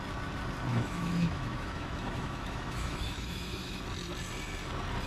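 Motor-driven wood lathe running while a hand-held chisel cuts into a spinning wooden bed leg, the steel scraping and peeling off wood shavings.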